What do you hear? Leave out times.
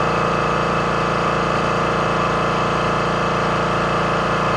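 A steady, unchanging machine hum made of many held tones over a background hiss, with no knocks or tool sounds.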